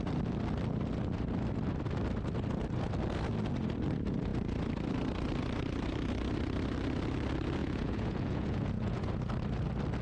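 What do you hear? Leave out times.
Yamaha XT660X single-cylinder motorcycle running steadily through its exhaust, with heavy wind noise on the microphone.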